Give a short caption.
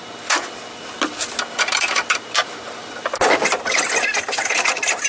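Light clicks and taps of wooden jig parts and tools being handled.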